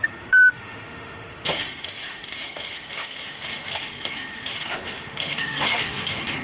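Clockwork of a wind-up toy turtle running, a rapid whirring ratchet-like clicking with a thin high ringing over it, starting about one and a half seconds in. A short whistled note sounds before it.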